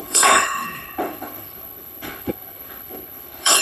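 Glass clinking as a glass bowl of raspberries knocks against a tall glass jar of sangria while the berries are added: a sharp, ringing clink about a third of a second in, a lighter tap around a second, and another sharp clink near the end.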